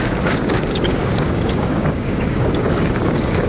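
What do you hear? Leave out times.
Steady wind rush buffeting the microphone of a moving motorcycle, with the bike's engine and tyre noise underneath.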